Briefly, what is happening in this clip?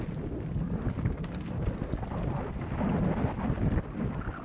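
Mountain bike rolling fast downhill over a rocky dirt trail: tyres crunching and the bike's frame and chain rattling over the bumps. Wind buffets the helmet-mounted microphone throughout.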